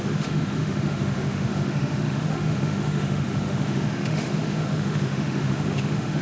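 Car engine idling steadily, a low hum heard from inside the cabin, with a few faint clicks.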